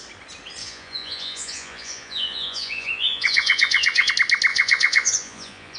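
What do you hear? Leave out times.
Nightingale singing.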